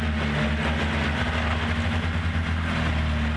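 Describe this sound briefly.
Grooming snowmobile engines running at low speed as the sleds pull away, a steady note whose pitch rises and falls gently.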